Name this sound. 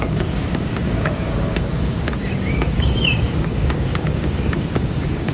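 ambience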